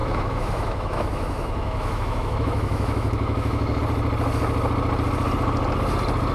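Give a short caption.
Motorcycle engine running steadily at low speed, a continuous low thrum.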